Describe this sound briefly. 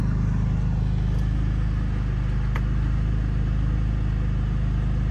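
Honda portable generator engine running with a steady low hum.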